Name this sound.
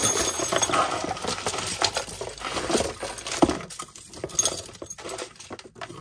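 jewelry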